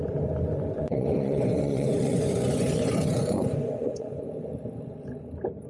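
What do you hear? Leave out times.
Wind rumble and road noise picked up by a camera riding on a bicycle in motion.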